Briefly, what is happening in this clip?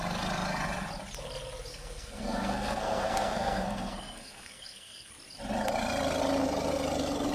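Elephant calls.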